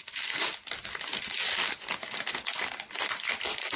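Foil Pokémon booster pack wrapper crinkling as it is torn open and handled, in quick irregular crackles.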